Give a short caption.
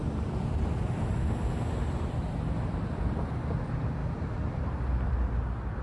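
Road traffic: cars driving through a city intersection, a steady wash of engine and tyre noise that swells and fades as vehicles pass.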